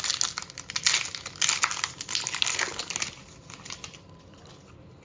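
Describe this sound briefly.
The crinkly plastic wrapper of an Upper Deck hockey card pack being torn open and crumpled by hand.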